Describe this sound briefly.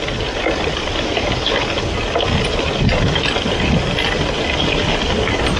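Mountain bike rolling along a rough dirt trail: a steady low rumble from the tyres and riding, with scattered clicks and knocks from the bike over bumps.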